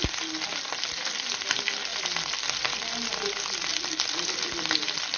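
Raw chicken drumsticks frying in hot oil in a stainless steel pan: a steady sizzle with dense crackling pops.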